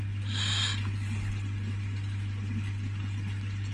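Steady low hum with a faint hiss of background noise, and a brief soft rush of higher noise about half a second in.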